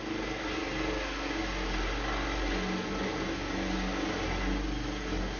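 Cordless drill with a Forstner bit boring a wide hole into wood, running steadily under load. It gets briefly louder near the end and then stops abruptly.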